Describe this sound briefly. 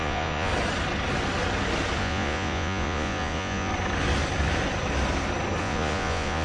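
Airbus H145 (BK117 D-2) twin-turbine helicopter hovering: steady rotor and engine noise.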